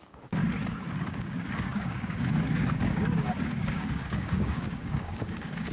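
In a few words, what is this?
dog sled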